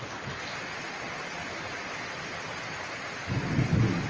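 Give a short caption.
Heavy rain pouring steadily, with thunder rumbling over it.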